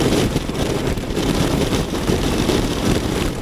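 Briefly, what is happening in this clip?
Cruiser motorcycle's V-twin engine running steadily at highway cruising speed, mixed with wind rushing over the bike-mounted microphone.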